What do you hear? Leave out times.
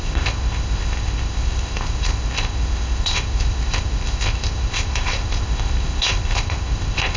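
Fingers squeezing and kneading a flour-filled rubber balloon squeeze toy, giving scattered, irregular faint clicks and taps as fingertips and nails press and slip on the rubber.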